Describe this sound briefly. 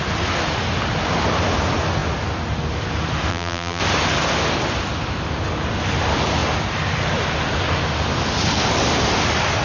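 Small sea waves breaking and washing onto a sandy beach.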